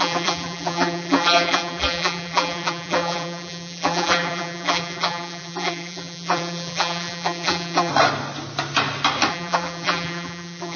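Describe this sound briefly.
A steel ladle stirs and scrapes a cabbage-and-spice mixture around an aluminium kadai over light sizzling.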